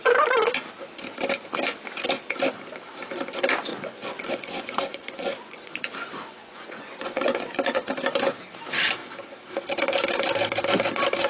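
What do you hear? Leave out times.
Potato being slid back and forth over a wooden mandoline slicer, cutting thin slices. It is faint.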